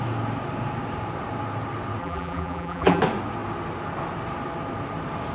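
Steady machine hum with a few even held tones, like a fan or motor running. A short, sharp double knock, like a hard object set down or bumped, comes about three seconds in.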